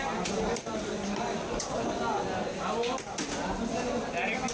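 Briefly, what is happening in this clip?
Heavy steel cleaver chopping through rohu fish on a wooden log chopping block: a string of sharp knocks at irregular intervals.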